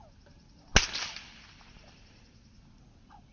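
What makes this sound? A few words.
rope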